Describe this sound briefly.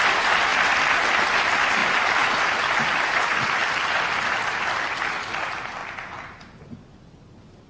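Audience applauding after a talk.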